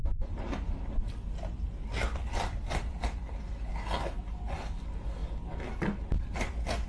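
Frozen carbonate ice being bitten off a stick and chewed, a run of loud crunches and crackles, a little quieter through the middle and loud again near the end.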